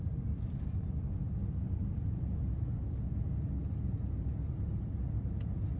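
Airliner cabin noise in flight: a steady low rumble of the jet engines and airflow over the fuselage, with a small click a little before the end.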